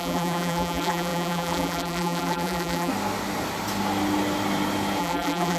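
Siemens front-loading washing machine running mid-wash with water in the drum, a Miele washer running beside it: a steady mechanical hum. A low motor tone breaks off and resumes every second or so, and a higher steady tone joins about four seconds in.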